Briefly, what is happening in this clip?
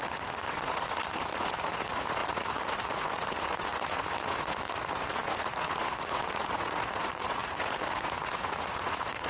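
Steady rain, with raindrops hitting an umbrella held over the microphone: a dense stream of small taps over an even hiss.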